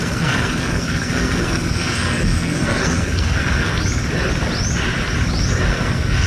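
A mountain biker panting hard on a steep climb: rapid, heavy breaths, a little more than one a second, hyperventilating from the effort.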